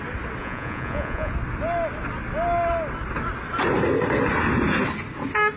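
Tipper semi-trailer toppling over onto its side while tipping its load: a loud crash and rumble lasting just over a second, starting about four seconds in, over a steady background rumble. A few short rising-and-falling tones come before it, and a brief beep just after it.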